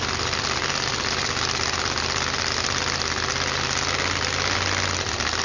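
Top Doorslammer drag car's engine idling steadily. It gets briefly a little louder about four and a half seconds in, then settles.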